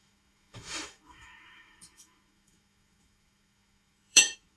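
Cutlery on a plate while eating: a short soft rustle about half a second in, then one sharp clink of metal cutlery striking the plate near the end, the loudest sound.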